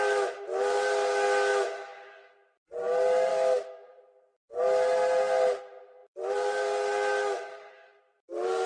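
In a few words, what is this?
steam whistle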